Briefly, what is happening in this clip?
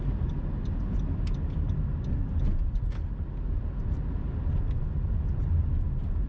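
Steady low rumble of a car driving on wet roads, heard from inside the cabin, with scattered ticks of raindrops hitting the windshield.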